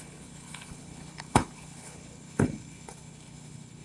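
Two sharp knocks about a second apart, with a few lighter clicks, over a faint steady hum.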